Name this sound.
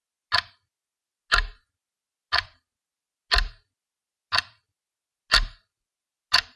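clock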